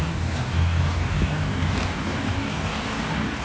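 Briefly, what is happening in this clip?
A vehicle engine running at low, fairly steady revs, a deep drone that swells and eases a little.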